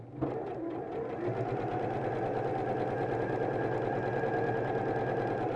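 Domestic electric sewing machine running steadily as it sews a line of stitches, starting about half a second in, slowing slightly near the end, then stopping.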